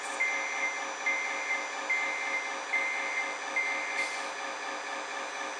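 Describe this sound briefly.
RC truck sound module playing a steady diesel engine idle.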